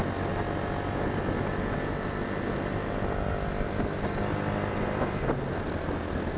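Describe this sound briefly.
Motorcycle engine running at road speed, with wind rushing over the microphone. The engine note holds fairly steady and shifts in pitch a few times.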